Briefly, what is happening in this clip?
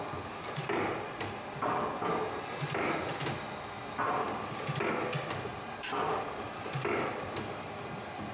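Armstrong No. 5 automatic saw filer sharpening a band-saw blade.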